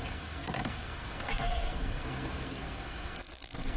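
Fishing reel at work while a heavy hooked fish is fought: a couple of clicks, then a short high buzz about three seconds in.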